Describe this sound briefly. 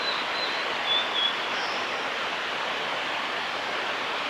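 Male blue-and-white flycatcher singing.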